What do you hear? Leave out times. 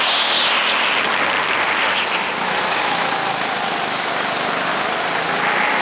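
Go-kart motor heard from the driver's seat, its pitch rising and falling again and again as the kart speeds up and slows through the corners of the track.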